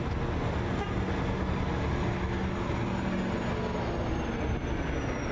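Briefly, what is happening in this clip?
Garbage trucks running close by at low speed, one of them a CNG-fuelled packer truck.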